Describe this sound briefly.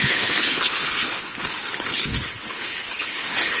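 Dry grass and leaves rustling and crackling in irregular bursts as a hand pushes through them and handles a knife while picking mushrooms.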